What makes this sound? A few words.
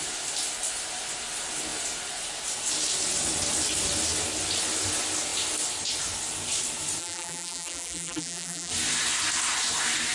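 shower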